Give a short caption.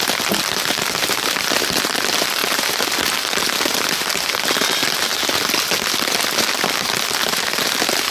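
Steady rain: a dense, even hiss of many small drops striking surfaces.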